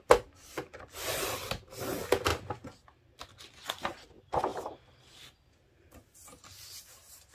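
Sliding-blade paper trimmer cutting patterned cardstock: a sharp click under half a second in, then the blade carriage rasping along its rail through the paper for about a second and a half. Afterwards a few clicks and the rustle of paper being slid across the trimmer base.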